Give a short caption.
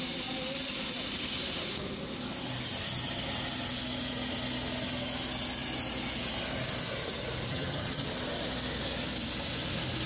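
Hardcut 82 CNC plasma cutter cutting metal sheet: a loud, steady hiss of the plasma arc and its air jet over a low steady hum.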